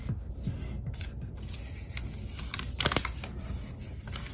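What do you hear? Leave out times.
Origami paper being folded and creased by hand.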